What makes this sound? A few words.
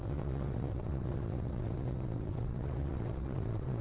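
rumble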